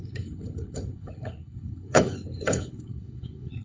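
Light metallic clicks of a wrench working the bolt on a motorcycle kick-start lever, with two louder sharp clicks about half a second apart a little past the middle.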